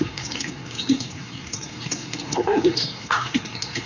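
A quiet room with a few faint voice fragments and scattered small clicks and taps. One sharper click comes just past three seconds in.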